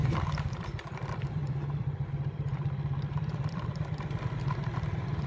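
Small motorbike engine running steadily as the bike rides along a rough path.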